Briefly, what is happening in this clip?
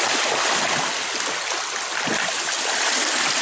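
Small waves lapping and washing against the rocks at the shoreline, a steady wash with a few faint ticks scattered through it.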